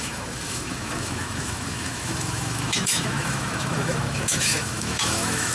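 Egg and ham slices sizzling on a flat-top griddle, a steady frying hiss that swells slightly midway. In the second half come four or five sharp metal clinks as the steel egg mold is lifted off the griddle.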